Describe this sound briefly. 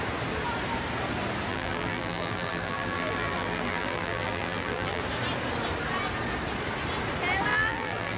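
Indoor water park: a steady rush of running and splashing water from the splash-play slides, with children's voices calling out and echoing across the hall.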